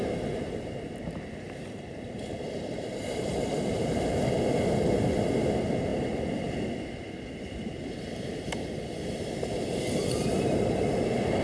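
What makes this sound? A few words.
ocean waves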